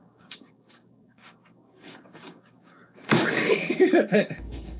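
A plastic laundry basket tipping over under a climbing puppy: faint small taps and scratches, then a sharp clatter about three seconds in, followed by a second or so of jumbled knocking and rustling as basket, blanket and puppy land on the floor.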